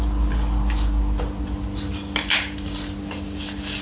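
Hands rubbing and rolling soft yeast dough on a floured counter over plastic film: faint scratchy rustling, with one sharp click about two and a half seconds in. A steady low hum runs underneath.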